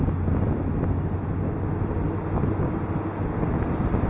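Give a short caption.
Car engine idling steadily.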